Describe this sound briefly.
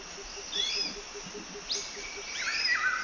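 Several birds chirping and whistling in short, quick rising and falling calls over a steady high insect buzz.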